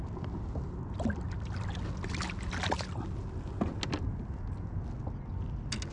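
Steady low rumble with scattered sharp clicks and rattles of fishing gear being handled aboard a kayak, busiest between about a half and three and a half seconds in, with one more click about five and a half seconds in.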